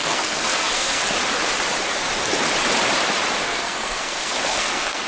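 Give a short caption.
Ocean waves breaking and washing up a shore.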